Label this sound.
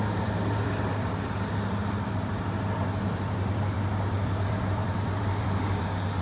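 jet engine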